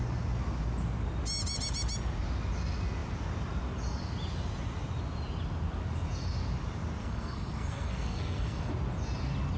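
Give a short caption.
Common tailorbird calling.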